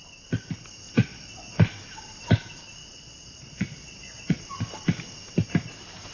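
Steady chorus of forest insects with about a dozen sharp, hollow knocks at an uneven pace, the sound of chimpanzees cracking nuts with hammers against a root anvil.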